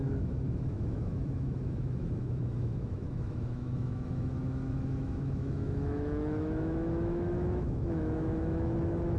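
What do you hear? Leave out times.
Yamaha XSR900's inline three-cylinder engine through a carbon Akrapovic exhaust, loud, pulling hard through the gears. Its pitch climbs repeatedly and drops sharply at each upshift.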